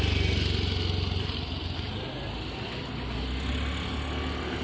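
Road traffic: a motor vehicle's engine passing close by, loudest at first and then fading to a steady hum.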